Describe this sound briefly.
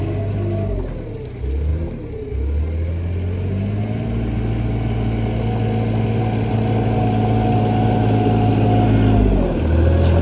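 Small wheel loader's diesel engine running and revving up and easing off several times as it works.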